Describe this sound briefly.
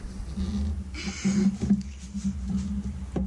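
Hands working in a Jeep engine bay: a few sharp clicks and knocks and a short scraping rustle as hoses and parts are handled, over a steady low hum.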